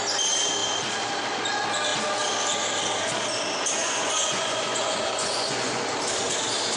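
Indoor handball play on a wooden sports-hall floor: the ball bouncing and many short, high squeaks of players' shoes on the floor, over a steady loud din in the hall.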